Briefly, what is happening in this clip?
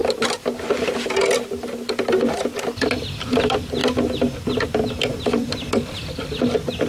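Irregular clicks, taps and small scrapes of hands handling a clear plastic jar and bamboo sticks bound with rubber bands, fitting the parts of a trap together.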